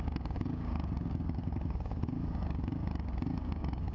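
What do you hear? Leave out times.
Steady, loud low rumble of an off-road vehicle's engine idling while the vehicle sits still.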